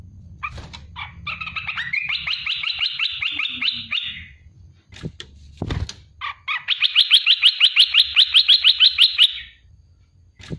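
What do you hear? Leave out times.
Olive-winged bulbul singing in long rapid trills.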